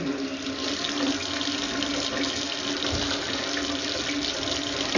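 Water running steadily, with a steady hum underneath.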